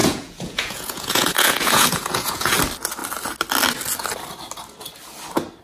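Hook-and-loop (Velcro) straps being peeled apart, with the light-box lining crinkling as the LED strips are handled: a few short, irregular rasping tears and rustles that die away shortly before the end.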